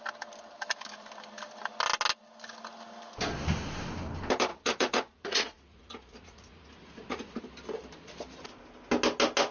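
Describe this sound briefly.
Quick runs of sharp hammer taps, pins being knocked into the wall to hang pictures, in four bursts of several strikes each.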